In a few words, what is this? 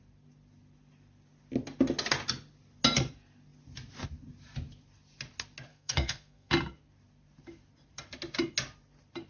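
bowl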